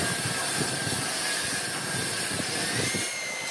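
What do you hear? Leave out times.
A claw hammer scraping and levering against an old timber beam as it prises out old nails and a rusted metal rod.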